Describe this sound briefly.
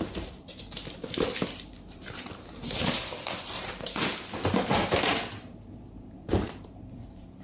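Plastic and cardboard packaging crinkling and rustling as it is handled, with scattered clicks and knocks.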